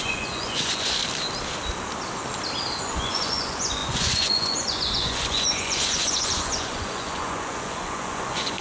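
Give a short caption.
Woodland birds chirping and trilling on and off.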